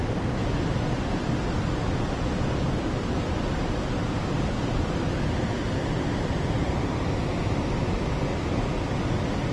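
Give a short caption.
Waterfall: a steady rush of falling water, even and unbroken.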